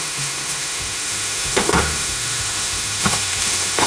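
Diced potatoes and green beans sizzling in hot oil in a frying pan, a steady hiss. Two sharp knocks come about two seconds in, and then a spatula clicks and scrapes against the pan as the mixture is stirred.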